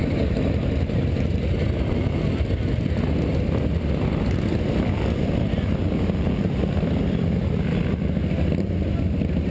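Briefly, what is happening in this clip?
Many cruiser motorcycle engines rumbling together as a column of bikes rides slowly past at low speed; a steady, loud, low rumble throughout.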